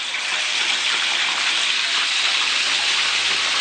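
Seasoned chicken pieces deep-frying in hot oil in a wok: a steady sizzle that swells slightly in the first second.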